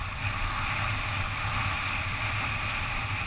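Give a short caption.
Steady rush of wind over a helmet-mounted GoPro's microphone, with the hiss of bicycle tyres on wet asphalt during a fast downhill ride.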